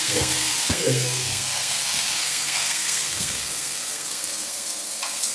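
Water spraying steadily from a filter shower head, a continuous hiss, with one sharp click about half a second in.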